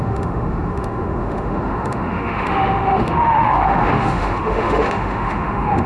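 Dashcam recording of highway driving: steady road and engine noise from inside the car. It swells about halfway through, when tyres squeal as a hatchback ahead swerves across the lanes.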